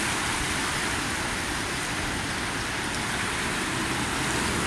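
Fast floodwater in a swollen, muddy stream rushing past: a steady, even wash of water noise.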